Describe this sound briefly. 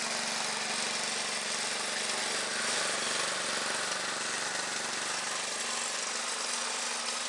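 Small single-cylinder air-cooled gasoline engine on a homemade cable winch, running steadily at a low, even speed.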